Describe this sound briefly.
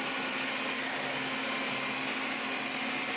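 Xiaomi Mi Robot Vacuum running as it drives across the floor: a steady whirr with one constant hum underneath.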